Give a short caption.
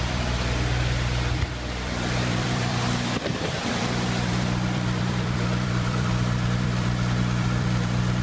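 A four-cylinder, naturally aspirated diesel generator engine running at a steady speed.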